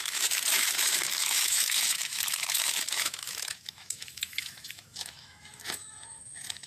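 Crinkling plastic for about four seconds, then quieter scattered clicks and knocks of hard plastic toy eggs being fitted into a plastic toy dragon.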